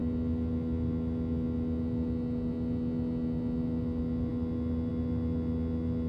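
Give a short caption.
Boeing 737-700's CFM56-7B turbofan engines heard inside the cabin during the climb after takeoff: a loud, steady drone with a strong low hum and fainter whining tones above it, over a low rumble.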